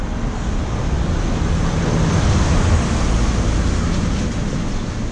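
A motor vehicle passing, engine and road noise swelling to a peak about halfway through and then fading.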